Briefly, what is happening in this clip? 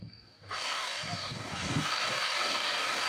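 Handheld electric sack-sewing machine running as it stitches the top of a woven rice sack shut, a steady buzzing with a high whine.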